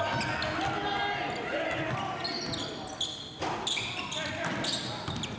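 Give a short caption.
Live sound of a basketball game in a gym: a basketball bouncing on the hardwood floor, with players' voices calling out on the court.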